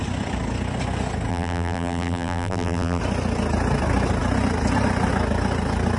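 A 4x4 jeep's engine running steadily as it climbs a rocky off-road track, getting a little louder about two and a half seconds in.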